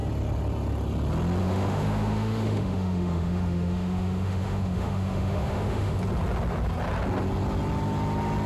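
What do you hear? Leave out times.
Honda Pioneer 500 side-by-side's single-cylinder engine pulling the machine up to road speed, heard from the cab, loud.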